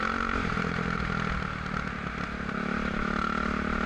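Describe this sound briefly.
Yamaha YZ450F four-stroke single-cylinder dirt bike engine riding a trail, the revs rising and falling with repeated throttle surges.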